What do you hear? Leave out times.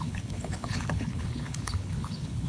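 Pet rabbit chewing a strawberry: faint, irregular soft clicks of nibbling and chewing over a low steady rumble.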